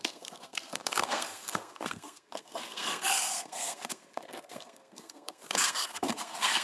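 Cardboard shipping case being opened by hand: packing tape and plastic wrap tearing and crinkling, and cardboard flaps scraping and knocking as they are pulled open and folded back, with two longer rasping scrapes about three and six seconds in.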